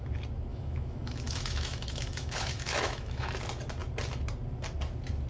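Foil wrapper of a 2022 Select Football trading-card pack crinkling as it is torn open and handled, an irregular run of crackles that is loudest about three seconds in.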